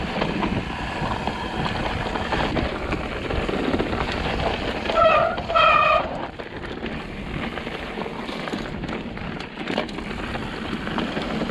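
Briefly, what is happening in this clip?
Mountain bike riding fast down a rough, loose dirt trail: a steady rush of wind on the camera microphone mixed with the rattle and crunch of tyres, suspension and frame over rocks and loose dirt.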